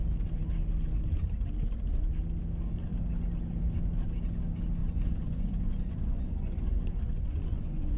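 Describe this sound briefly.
Range Rover heard from inside the cabin while driving through snow: a steady low engine drone with a rumble of tyres and road.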